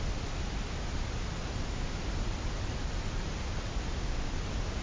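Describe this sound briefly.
Steady white noise: an even hiss that does not change.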